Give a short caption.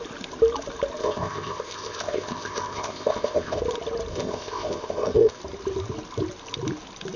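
Water heard from underwater: sloshing and gurgling with small bubbling clicks, with a few louder swishes of water movement.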